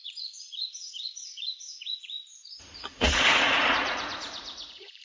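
Birds chirping in quick, repeated high calls, then a single loud gunshot about three seconds in that echoes and fades over the next two seconds.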